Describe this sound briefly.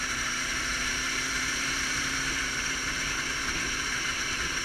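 Sport motorcycle engine running at road speed, with steady wind rush on the microphone.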